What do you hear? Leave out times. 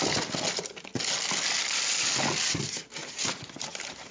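Plastic bag and paper packing crinkling and rustling in a cardboard box as a part is unwrapped by hand, with many short crackles.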